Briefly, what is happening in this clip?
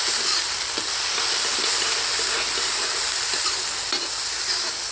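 Chopped onion and greens sizzling in hot oil in a kadhai while a steel ladle stirs them.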